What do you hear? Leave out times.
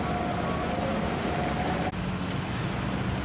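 Diesel container tractor-trailers driving past on a road, their engines running under the general traffic noise.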